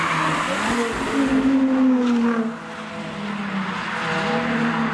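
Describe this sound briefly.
Hatchback cars driven hard through corners on a race track, heard from trackside: engines revving up and down and tyres squealing as the cars slide.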